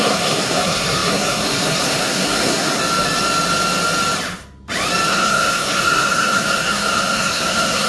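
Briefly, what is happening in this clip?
Ambiano electric mini chopper grinding tangerine zest with sugar. It is pulsed in a few short bursts.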